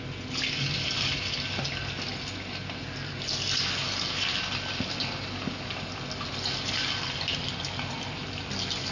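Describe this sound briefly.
Hot oil in a wok sizzling and bubbling as spice-battered cauliflower florets are dropped in one by one for deep frying.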